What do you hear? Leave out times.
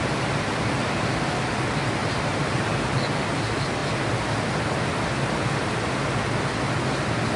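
Heavy rain pouring steadily on trees and roofs, an even hiss with no breaks.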